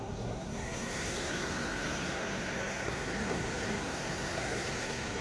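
Steady machine noise, a hissing whir from stainless-steel milk pouch packing machines running in a dairy plant. It grows louder about half a second in and eases off near the end.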